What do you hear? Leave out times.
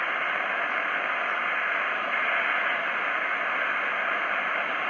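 Homemade 80 m QRP SSB receiver giving out a steady hiss of band noise through its speaker while it is tuned across the band in lower sideband.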